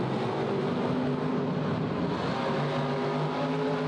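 Monster truck engines running hard as two trucks race around the track: a loud, continuous engine drone whose pitch shifts as they accelerate and ease off, dropping somewhat about three seconds in.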